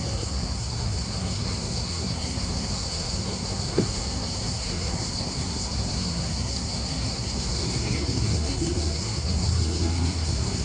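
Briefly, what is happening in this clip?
Outdoor garden ambience: a steady high drone of insects over a low, even rumble.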